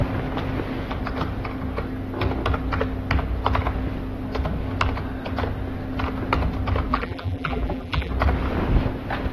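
Typing on a computer keyboard: faint, irregular key clicks, a few per second.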